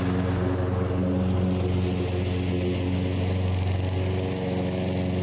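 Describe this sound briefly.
Toro walk-behind rotary lawn mower's engine running at a steady speed while cutting grass, holding one even pitch throughout.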